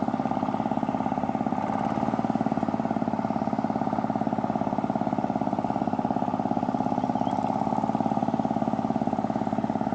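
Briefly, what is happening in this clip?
Chinese D30 single-cylinder diesel engine on a water-channel digging machine running under way through a muddy field.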